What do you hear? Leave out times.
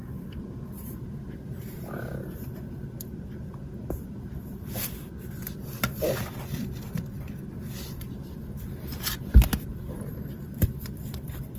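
Light clicks and taps of a fountain pen and its metal cap being handled on a tabletop.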